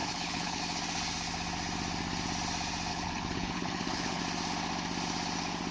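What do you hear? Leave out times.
Stationary engine running steadily and driving a circular-saw sawmill while the blade rips lengthwise through a log, the high cutting noise getting louder and softer in stretches as the wood is fed through.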